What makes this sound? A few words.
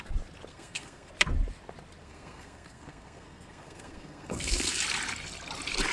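water pouring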